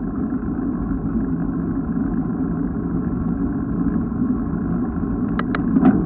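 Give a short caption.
Steady wind and road noise from a bicycle being ridden, with scattered sharp clicks and rattles.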